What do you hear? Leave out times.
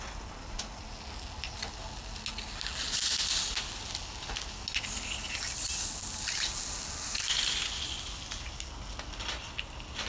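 Abalone sizzling in their shells on a wire grill, a steady crackling hiss.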